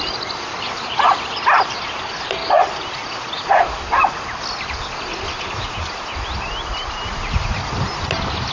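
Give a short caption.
Hunting hounds barking on a hare's trail: a long run of about twenty irregular barks.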